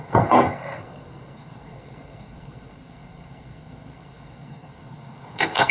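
A ceramic plate set down on a wooden table with two sharp knocks, a few faint ticks, then a quick cluster of clinks and knocks of tableware near the end.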